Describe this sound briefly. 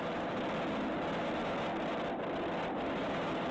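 B&M inverted roller coaster's chain lift running loud and steady under the train as it climbs the lift hill, with occasional sharp clicks.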